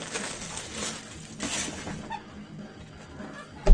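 Trading card packs and cards being handled on a table: a few soft rustles and crinkles of wrappers and card stock, then a sudden loud low thump near the end.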